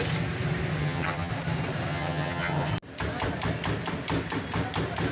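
Eggs being beaten by hand in a steel bowl: fast, even clicks of the utensil against the bowl, about five a second, starting about two and a half seconds in. Before that, a few scattered clicks over a steady low hum.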